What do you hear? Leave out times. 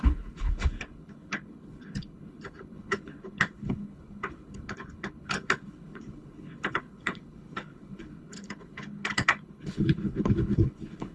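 Irregular small clicks and taps of a screwdriver and hard plastic parts being handled, as a homemade tennis ball machine's plastic gear assembly is worked on by hand.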